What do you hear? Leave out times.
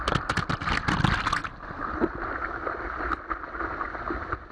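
Small waterfall pouring directly over the microphone: a loud, steady rush of water with constant splashing and spatter against the camera.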